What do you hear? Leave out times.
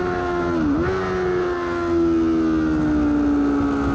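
Yamaha R6 inline-four engine at high revs, heard onboard.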